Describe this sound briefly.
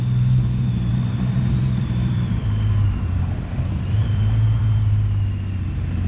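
Jet boat's engine running under way, with a thin high whine that rises and falls with engine speed.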